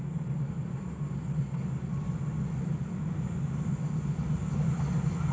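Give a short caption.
Diesel locomotive hauling a passenger train as it approaches on a curve: a steady low engine drone and rail rumble that grows gradually louder.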